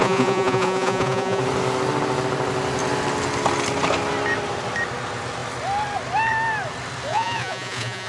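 Snowmobile engines running steadily amid outdoor crowd noise, their hum fading after about four seconds, with a few sharp knocks; near the end a voice calls out three short rising-and-falling shouts.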